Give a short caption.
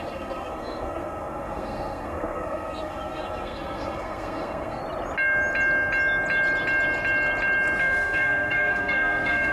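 Approaching freight train's diesel locomotives, a steady rumble that builds slowly.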